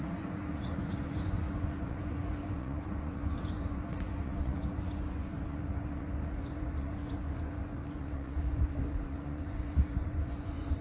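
Small birds chirping, short high notes repeated over and over, over a steady low hum and rumbling background noise, with a few louder low rumbles near the end.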